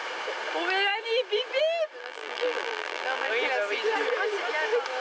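People's voices calling out and talking, the loudest calls about half a second in, over the steady rush of a river rapid.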